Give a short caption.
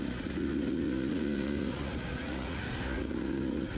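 Dirt bike engine revving up and down again and again as it is ridden along a trail, under a constant rush of wind and ground noise.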